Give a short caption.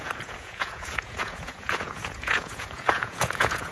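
A hiker's footsteps walking steadily along a trail, each step a short crunch.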